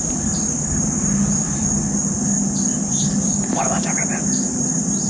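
Steady high-pitched insect chorus trilling without a break.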